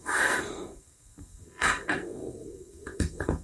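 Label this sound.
ink pad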